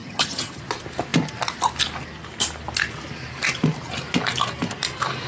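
Eating sounds of two people eating rice and chicken curry with their hands: chewing and mouth clicks, with fingers mixing rice on steel plates. They come as irregular small clicks, several a second.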